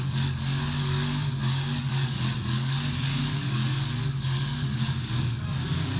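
Demolition derby cars' V8 engines running loud and revving in the arena.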